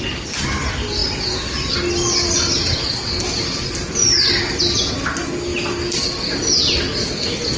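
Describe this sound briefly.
Outdoor birdsong.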